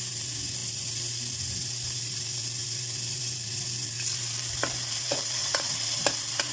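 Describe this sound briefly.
Diced meat sizzling in an aluminium wok.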